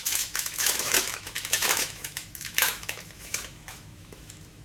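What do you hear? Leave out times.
Plastic foil wrappers of Upper Deck hockey card packs crinkling in the hands in bursts as packs are opened and cards handled, with three sharp knocks spread through.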